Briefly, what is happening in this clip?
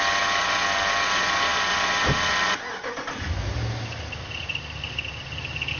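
Running car engines whining from bad bearings. First comes a stack of high tones over the engine noise.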